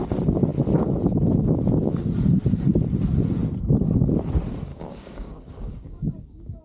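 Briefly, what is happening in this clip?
Skis scraping and sliding down steep, icy snow, with wind rushing over the microphone.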